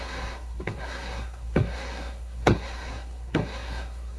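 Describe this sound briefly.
Shopsmith jointer blade, clamped in a wooden jig, pushed back and forth over a wet 1000-grit Shapton waterstone.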